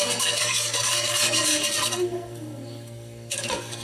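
A utensil stirring hot sugar water in a metal pot, in quick rhythmic scraping strokes that stop about two seconds in. A single sharp click comes near the end.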